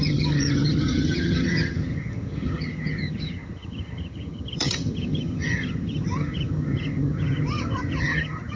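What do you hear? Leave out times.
Many small birds chirping and twittering in a tree, with a low steady hum underneath.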